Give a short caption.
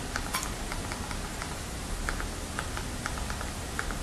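A string of faint, irregular clicks from the buttons of a TV remote control being pressed to move the cursor around an on-screen keyboard.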